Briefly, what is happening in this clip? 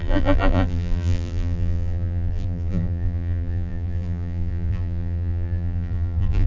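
Steady low rumble of a car's engine idling, heard from inside the cabin.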